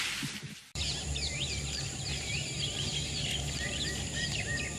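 A fading whoosh ends about a second in, then an abrupt cut to a chorus of many birds chirping and calling over a steady low rumble.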